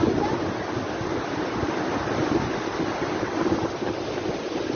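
Kunhar River white-water rapids rushing past, a steady dense noise of churning water close by.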